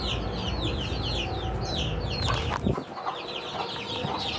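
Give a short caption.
Chickens in the background: a steady run of rapid, high, falling peeps with scattered clucks.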